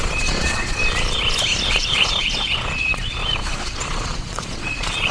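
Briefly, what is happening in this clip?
Outdoor animal calls.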